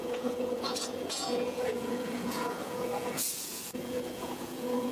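Scrap wood boards knocking and clattering against the steel firebox of a stainless wood-fired oven as they are loaded in, several knocks in the first second and a half. A short hiss comes about three and a half seconds in, over a steady machine hum.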